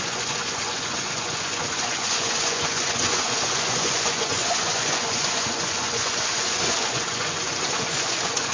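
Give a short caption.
Spring water pouring steadily from a bamboo pipe and splashing into a shallow rocky pool.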